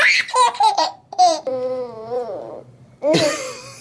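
Baby laughing: short high squeals with a rising squeal at the start, a long wavering vocal in the middle, and a breathy burst of laughter near the end.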